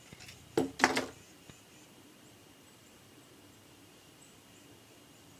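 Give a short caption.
Handling clicks and knocks from a .44 replica percussion revolver as it is turned and held up to look down the bore.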